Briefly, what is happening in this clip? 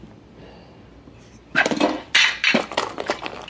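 Small hard objects being handled and set down.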